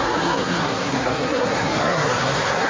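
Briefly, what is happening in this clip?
Several dirt-track race car engines running at speed together, their pitches rising and falling unevenly as the cars race.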